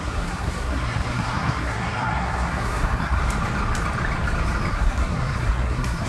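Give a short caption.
Steady low engine rumble.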